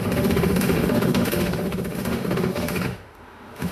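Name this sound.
boring machine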